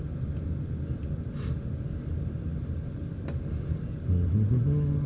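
Steady low background rumble with a few faint clicks, made as a laptop is worked. About four seconds in comes a short low hum that steps up in pitch.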